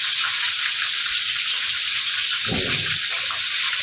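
Steady sizzling hiss of food cooking on the stove, with a brief low bump about three seconds in.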